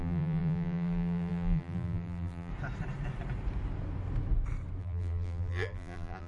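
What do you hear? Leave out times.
Car engine heard from inside the cabin while driving on a wet road.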